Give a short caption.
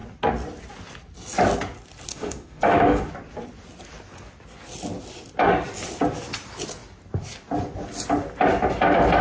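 Breaker bar and socket being wrenched against a seized, rusted snowplow cutting-edge bolt.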